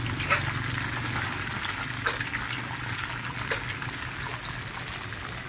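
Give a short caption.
Rice-flour cake cubes deep-frying in a wide flat pan of oil, making a steady sizzling hiss.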